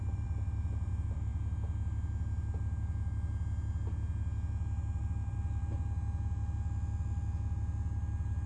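An engine running steadily at a constant speed, a low rumble with a fast even pulse and a faint steady whine above it.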